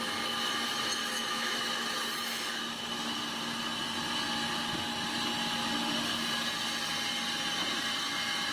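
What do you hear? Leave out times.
Meat band saw running steadily, a constant motor whine under the rasp of its blade cutting through dry-aged beef and bone as porterhouse steaks are sliced.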